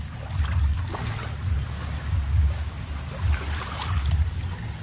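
Wind buffeting the microphone in uneven low rumbling gusts, over a soft hiss of calm shallow seawater lapping at the shore.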